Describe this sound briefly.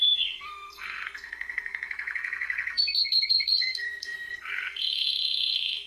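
Domestic canary singing.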